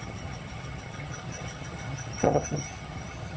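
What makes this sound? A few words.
dog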